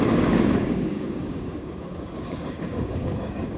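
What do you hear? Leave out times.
Freight train cars rolling past, a steady rumble with a rapid clickety-clack of wheels over the rail joints that swells louder a few times.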